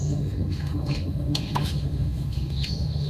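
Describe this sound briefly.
Puppies suckling at their mother's teats, with small wet smacking clicks.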